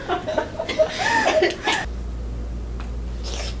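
Women laughing for about two seconds, then an abrupt cut to quiet room tone with a steady low hum.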